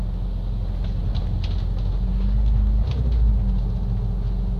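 Double-decker bus engine and road rumble, heard from inside the cabin as the bus drives along. It is a steady low drone that swells slightly and rises a little in pitch about two to three seconds in.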